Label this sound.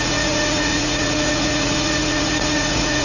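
hum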